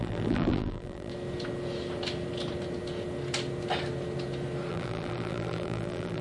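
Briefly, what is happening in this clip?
Kintetsu express train's sliding doors closing.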